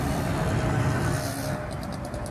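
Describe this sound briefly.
Auto-rickshaw ride heard from the passenger seat: the small engine running steadily under road and traffic noise.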